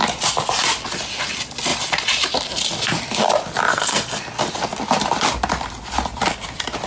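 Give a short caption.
A small cardboard toy blind box being torn open by hand: irregular ripping and crinkling of the cardboard and packaging, with sharp snaps now and then.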